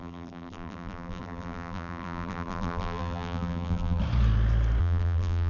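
A car driving past on the road: tyre and engine noise build up over the first three seconds, then a steady low engine hum holds to the end.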